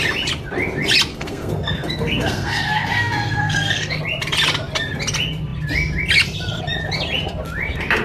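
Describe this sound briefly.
A group of budgerigars chattering: many short, quick chirps and warbles in a continuous stream, with scattered sharp clicks and rustles.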